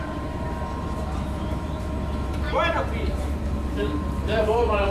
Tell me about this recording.
Rhätische Bahn, Weltkulturerbe, Poschiavo, Puschlav, Südbünden, Die Verabschiedung ist ciao ciao